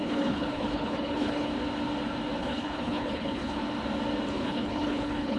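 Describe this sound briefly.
Steady mechanical hum with several held tones over an even rushing noise, unchanging throughout, with a few faint ticks.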